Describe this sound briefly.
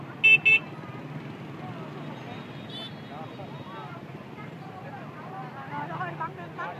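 Dense motorbike traffic crawling in a crowd: engines running and people's voices chattering.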